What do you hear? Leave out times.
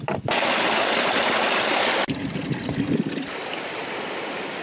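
Running water of a mountain stream.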